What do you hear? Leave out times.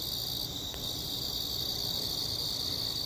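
Steady chorus of night insects, a continuous high chirring, over a faint low rumble, with a couple of faint clicks.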